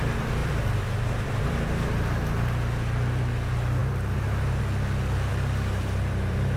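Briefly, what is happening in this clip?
Side-by-side UTV engine running steadily while driving along a trail: a loud, even, low engine drone with little change in pitch.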